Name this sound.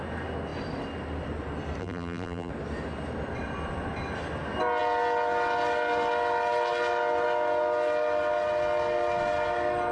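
train horn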